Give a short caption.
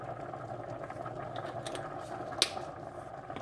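A spoon stirring pasta and Alfredo sauce in a pot, with scattered sharp clicks and scrapes of the utensil against the pot over a steady low hum.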